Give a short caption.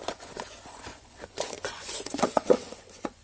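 Cardboard phone box and paper leaflets handled by hand.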